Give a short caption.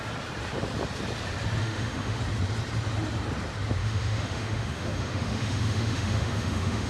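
Double-stack intermodal freight cars rolling past, a steady low rumble of steel wheels on rail.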